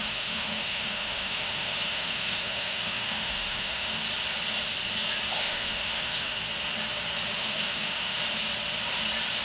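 Shower running: a steady hiss of water spraying onto a person and the tiled stall floor.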